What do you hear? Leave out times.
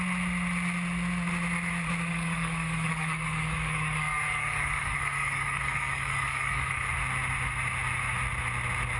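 2008 Yamaha R1's inline-four engine running steadily under way.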